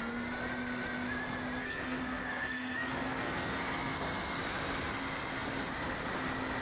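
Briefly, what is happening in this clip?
Twin electric motors and propellers of a Multiplex EasyStar RC plane whining steadily in flight, picked up by the onboard keychain camera with wind rush.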